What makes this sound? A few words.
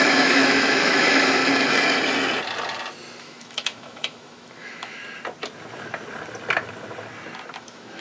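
metal lathe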